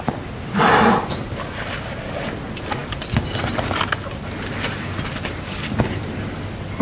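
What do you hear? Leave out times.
A rock climber's hard breathing while straining on a lead climb.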